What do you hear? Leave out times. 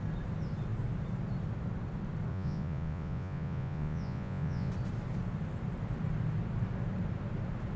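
Open-air mountain ambience: a steady low rumble throughout, with scattered faint, short high bird chirps, a dozen or so quick falling notes.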